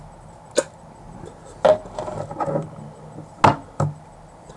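Four sharp knocks or taps, the loudest a little past halfway, with softer handling and rustling noise between them.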